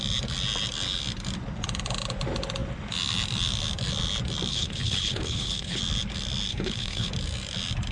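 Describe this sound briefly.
Clicking and ratcheting of a large conventional trolling reel as it is worked, over the steady drone of the boat's engine and wind on the microphone.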